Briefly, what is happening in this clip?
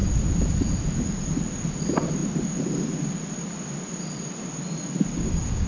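Crickets trilling in one steady, unbroken high drone, with fainter insect chirps repeating lower down, over a low rumble.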